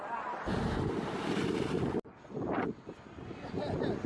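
Wind buffeting the camera microphone outdoors, a loud rumbling rush that cuts off abruptly about two seconds in. After that it is quieter, with a brief voice.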